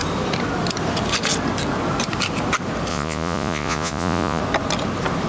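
Fish-market background din with frequent small sharp clicks and clinks scattered through it.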